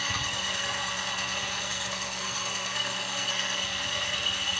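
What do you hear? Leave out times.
Harbor Freight mini milling machine running, its spindle motor whining with several steady tones while a quarter-inch carbide end mill cuts a flat spot into a pen.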